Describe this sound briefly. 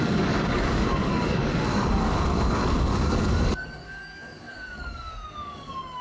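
Siren wailing in slow rising and falling sweeps.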